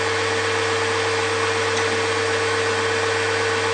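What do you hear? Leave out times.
Milling machine running steadily while cutting gear teeth.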